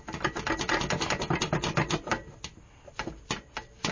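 Hand ratchet wrench clicking: a quick, dense run of clicks for about two seconds, then slower, separate clicks.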